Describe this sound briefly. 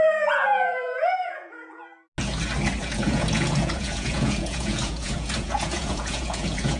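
A man and a brown poodle howling together: a string of overlapping howls, each sliding down in pitch.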